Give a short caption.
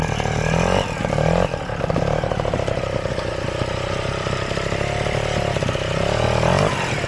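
Trials motorcycle engine blipping and revving as the bike picks its way over rough ground, the revs rising and falling again and again.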